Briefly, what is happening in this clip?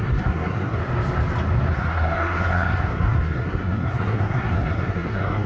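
Vintage tram running along the tracks with a steady rumble from wheels and running gear.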